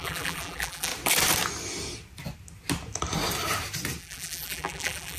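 Foil trading-card pack wrappers rustling and crinkling as the packs are handled and set down, faint and irregular, with one louder rustle about a second in.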